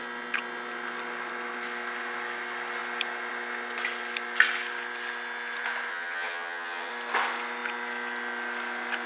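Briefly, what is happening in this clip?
A steady electrical-sounding hum, even and unchanging, with a buzzy stack of overtones, and scattered light clicks and taps over it.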